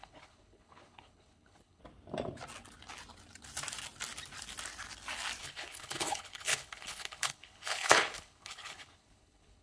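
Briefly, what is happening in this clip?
Fresh cabbage and bok choy leaves being torn, snapped and cut by hand on a plastic cutting board.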